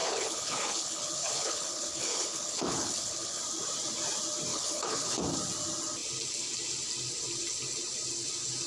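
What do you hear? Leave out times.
Food frying in oil in a nonstick pan: a steady sizzle.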